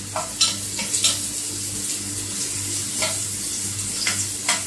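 Grated onion sizzling in hot oil in a small pot while a spoon stirs it, knocking sharply against the pot about nine times. The onion is being fried until it turns brown.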